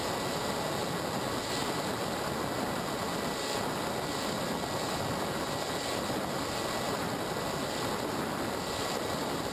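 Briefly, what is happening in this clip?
Steady whir of a small radio-controlled aircraft's electric motors and propellers, heard from on board.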